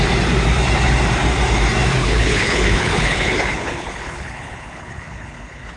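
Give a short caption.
A CrossCountry diesel passenger train passing close by on the seawall line.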